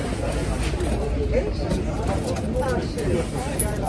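Indistinct talk among people close by, over a steady background noise.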